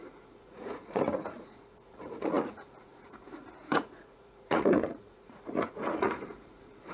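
Thin clear-plastic RC truck body being handled and turned over: a string of short rustling, flexing and rubbing sounds of the plastic shell, with a sharp click about four seconds in.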